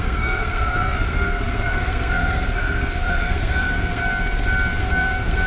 Sec., Zhongshan Rd., Luodong Township - Railroad crossing
Rainy Day, Crossroads, The sound from the vehicle, Railroad crossing, Train traveling through, Zoom H4n+ Soundman OKM II
Luodong Township, Yilan County, Taiwan, 7 November